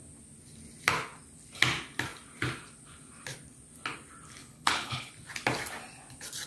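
Spoon stirring the leaves into a bowl of cucur batter, clacking and scraping against the sides of the bowl in a dozen or so irregular knocks.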